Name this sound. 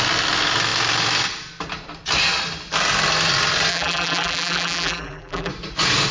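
air wrench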